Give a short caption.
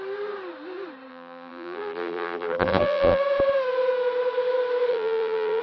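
FPV quadcopter's electric motors whining, the pitch dipping and rising with the throttle.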